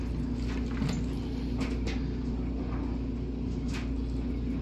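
Steady low machine hum, with a few faint light clicks over it.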